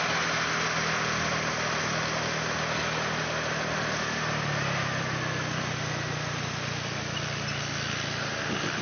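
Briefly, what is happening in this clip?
Motorcycle engine running at a steady road speed over wind and road noise.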